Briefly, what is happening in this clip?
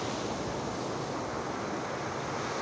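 Ocean surf breaking and washing up a sandy beach.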